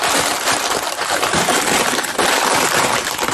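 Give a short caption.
Plastic packaging bag crinkling and rustling without pause as hands open it and unwrap what is inside, an irregular crackle of many small ticks.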